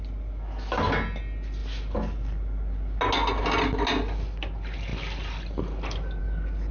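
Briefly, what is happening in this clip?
Raw bone-in chicken pieces dropped into a stainless steel pot: wet slaps and clatter against the metal.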